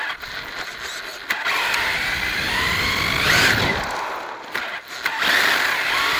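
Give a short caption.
An XTM XT2E electric RC buggy heard through its own onboard camera. The motor and gear whine sweeps up and down in pitch as the buggy speeds up and slows, with bursts of low tyre and wind rumble on the faster runs.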